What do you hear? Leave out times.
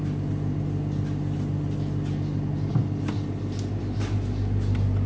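A kitchen appliance running with a steady low electrical hum.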